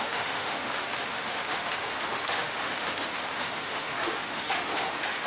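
Steady rain falling on a corrugated roof, an even hiss with many scattered sharp drop ticks.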